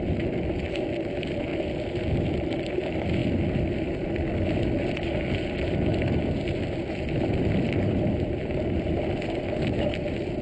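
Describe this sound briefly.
Steady rumbling noise of a bicycle rolling fast over a rough dirt trail, the frame's rattle carried through a handlebar-mounted camera.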